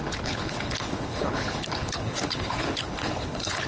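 Chewing and mouth clicks of people eating roast chicken legs and lettuce by hand: a scatter of short, sharp clicks, a few a second, loudest near the end.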